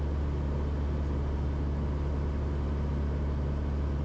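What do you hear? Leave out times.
Socata TB9 Tampico's four-cylinder Lycoming engine and propeller running steadily, heard inside the cockpit, with an even drone whose pitch holds constant.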